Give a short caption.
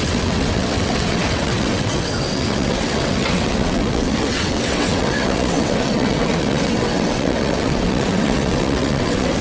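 Freight train cars (tank cars and boxcars) rolling past at speed: a steady loud rumble of steel wheels on rail with fast, irregular clicking over the rail joints and a faint, intermittent high wheel squeal.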